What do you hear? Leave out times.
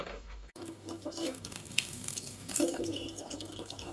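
Stainless-steel pet bowls knocking and scraping on a wooden floor in a string of short, irregular clatters.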